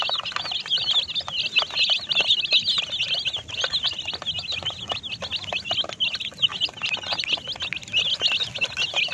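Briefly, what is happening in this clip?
Many baby chicks peeping continuously, a dense chorus of rapid high chirps with no pause.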